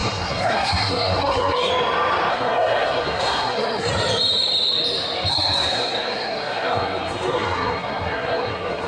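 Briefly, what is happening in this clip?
Echoing gymnasium ambience at a basketball game: overlapping spectator and player voices with a basketball bouncing on the hardwood court.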